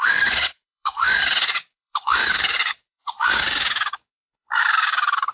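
Vulture giving harsh, rasping squawks, five in a row at about one a second, each just under a second long.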